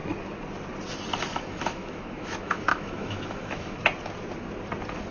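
A silicone chocolate-bar mould being flexed and peeled off a set bar of white chocolate by hand: faint rustling and scattered small clicks, the sharpest about four seconds in.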